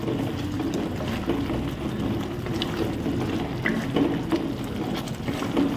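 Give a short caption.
Thick palak paneer gravy simmering in a pot while being stirred with a wooden spatula: a steady low bubbling with a few scattered soft pops and scrapes.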